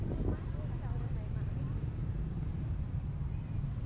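Busy city street traffic, mostly motorbikes and cars, with a heavy low rumble throughout. Voices are heard in the first two seconds.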